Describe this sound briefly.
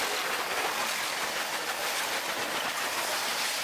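Intermodal freight train cars rolling past, sped up several times: a steady, dense rush of fast wheel clatter that sounds almost like rain.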